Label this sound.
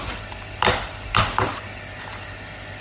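slime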